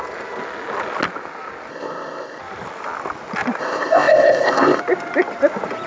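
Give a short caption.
Movement noise while walking a wooden suspension bridge on a safety lanyard.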